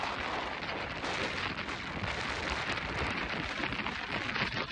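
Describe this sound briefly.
Wind buffeting the microphone of a phone carried on a moving motorcycle: a loud, dense rushing noise that surges and eases.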